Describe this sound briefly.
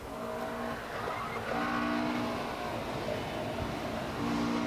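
Mk2 Ford Escort rally car approaching on a stage.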